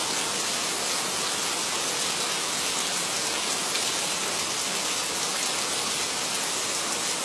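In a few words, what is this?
hiss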